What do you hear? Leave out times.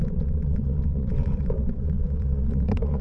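Steady rumble of wind buffeting the microphone and tyre and frame noise from a cyclocross bike riding fast over rough off-road ground, with scattered knocks and rattles from bumps.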